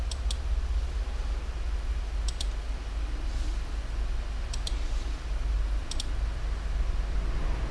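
Computer mouse clicking every second or two, some clicks in quick pairs, over a steady low hum.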